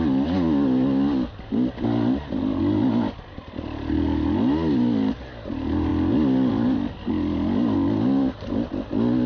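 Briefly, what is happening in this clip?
Enduro motorcycle engine under load, its pitch rising and falling over and over as the throttle is opened and eased.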